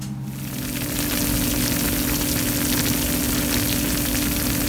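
Hot food sizzling with a steady, dense crackle, over a steady low hum.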